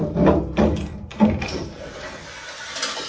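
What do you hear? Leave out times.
Metal knocks, clanks and scraping as the combustion cover with its inducer blower attached is worked loose and pulled off a Weil-McLain Ultra 3 boiler's heat exchanger and handled. The sounds come as separate irregular knocks.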